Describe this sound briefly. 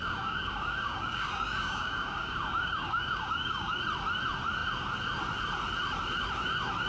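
Police siren on an unmarked Mercedes Vito van.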